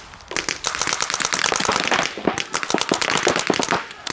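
Paintball markers firing rapid strings of shots, about ten a second, in volleys broken by brief pauses.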